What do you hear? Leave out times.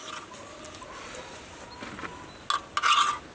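Forks and spoons clinking and scraping on china plates and a metal serving pan, scattered light clinks with a few louder ones.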